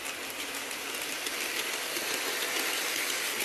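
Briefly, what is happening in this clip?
HO scale model trains rolling past on the track: a steady rattle with fast clicking of the wheels.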